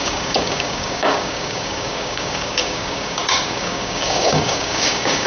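A few faint, scattered clicks and taps of hands handling a small plastic home camera while plugging its USB power cable into it.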